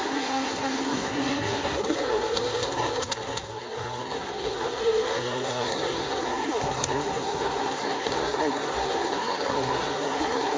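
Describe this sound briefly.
Shovels scraping and scooping through a pile of sand and cement, mixing it by hand, with continuous gritty rasping.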